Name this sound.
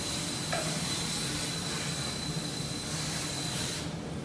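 steel section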